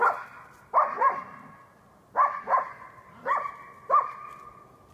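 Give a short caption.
Dog barking at an elk.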